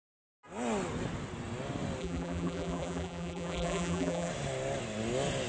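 Kawasaki 636 sport bike's inline-four engine revving up and down over and over as the rider works the throttle to hold a wheelie. It starts about half a second in.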